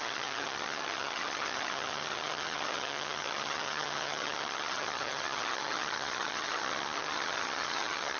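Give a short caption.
Shallow river running over rocky riffles and small rapids: a steady rush of water.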